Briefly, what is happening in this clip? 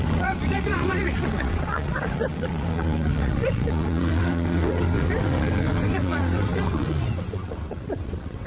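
Motorcycle engines running at low speed on a rough dirt track.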